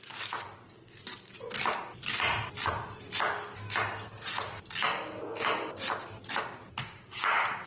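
Chef's knife chopping an onion on a wooden cutting board, then cutting through an apple near the end. The strokes come roughly twice a second after a short pause about half a second in, each a crisp knock of the blade on the board.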